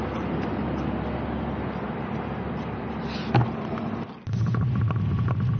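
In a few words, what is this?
wind noise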